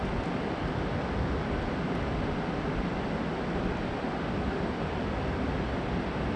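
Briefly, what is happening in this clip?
Steady rushing of water pouring over a concrete dam spillway and running fast below it, an even noise with no breaks.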